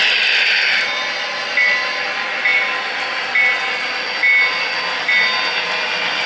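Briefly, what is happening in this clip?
HO-scale model trains running on layout track: a steady whir of small motors and wheels rolling over the rails.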